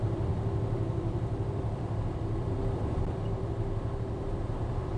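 Steady drone of a truck's engine and road noise heard inside the cab while driving, with a low hum and a steady mid-pitched tone.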